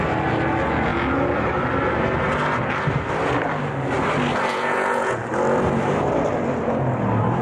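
Several Stadium Super Truck V8 racing engines revving hard at once, their notes rising and falling as the trucks accelerate and brake around the circuit. There are louder surges about three and five seconds in.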